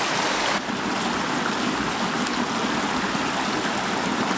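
Swollen mountain creek running fast over rocks: a steady rushing of water. The sound dips briefly about a second in, then carries on a little duller.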